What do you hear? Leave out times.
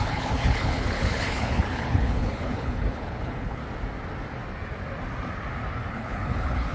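City street traffic.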